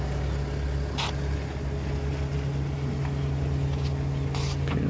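A steady low motor hum over a rumble, with a couple of faint clicks, one about a second in and another near the end.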